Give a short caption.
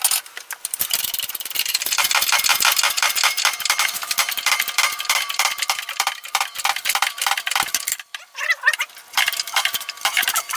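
Press-fit steel cylinder sleeve being forced into the heated aluminium block of a 1989 Mercury 115 outboard under a hydraulic bottle-jack press, with a rapid squawking metal chatter in several long stretches broken by short pauses. The heavy press fit makes the sleeve grab and slip in the bore as it goes in.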